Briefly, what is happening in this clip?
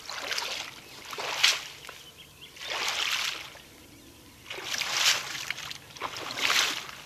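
Wading through shallow flooded marsh water in rubber boots: water sloshing and splashing.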